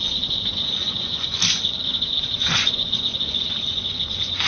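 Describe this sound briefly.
Crickets chirring in a steady high drone, with a few brief clicks from the boar's hide being peeled back.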